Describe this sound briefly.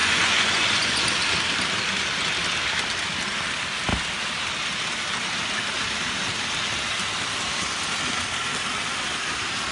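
HO-scale model train, a Märklin V188 diesel locomotive and its string of freight cars, running on the layout's track: a steady rushing hiss of wheels on the rails with a faint motor hum.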